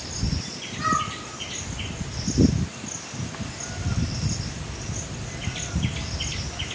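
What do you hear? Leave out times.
A steady, high insect drone with small birds chirping in short repeated phrases, over irregular low gusts of wind buffeting the microphone.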